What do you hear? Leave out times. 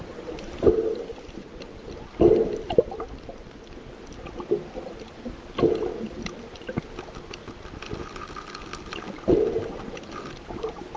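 Underwater sound picked up by a snorkeller's camera.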